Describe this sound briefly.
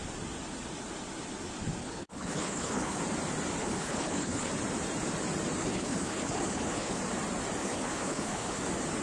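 Mountain river water rushing and splashing over rocks in cascades and small waterfalls: a steady, loud rush.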